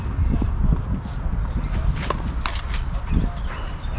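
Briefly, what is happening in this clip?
Tennis rally on a clay court: sharp pops of racket strings striking the ball and the ball bouncing, spread irregularly through the rally.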